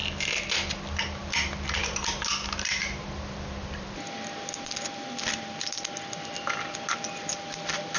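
Stainless steel garlic press worked by hand, its hinged metal handles and hopper clicking and clacking in quick irregular strokes as garlic cloves are squeezed through.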